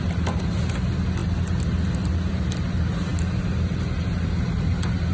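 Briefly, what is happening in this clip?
Steady low machine hum.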